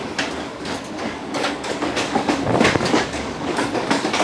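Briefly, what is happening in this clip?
DC electric multiple unit (EMU) local train running, heard from inside the coach: wheels clattering over rail joints and yard points with a steady hum beneath.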